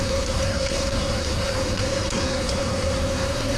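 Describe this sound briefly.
Computer keyboard keystrokes typing in short, irregular bursts.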